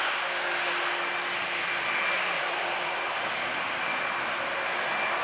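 Rolls-Royce Trent 892 turbofan engines of a Boeing 777-200ER running steadily at taxi power: an even jet rush with a faint high whine on top.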